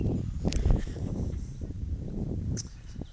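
Handheld-camera walking noise: an uneven low rumble of wind on the microphone with a few footsteps and clicks, starting suddenly just after the start.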